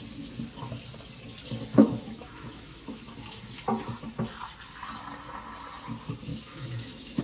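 Kitchen tap running into a sink while a raw chicken is rinsed under it, with a few short knocks from handling in the sink, the loudest about one and a half seconds in.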